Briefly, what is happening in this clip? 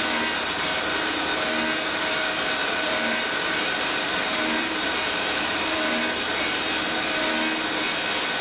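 Elio Valeri 4M/65E copy lathe running, working wooden blanks.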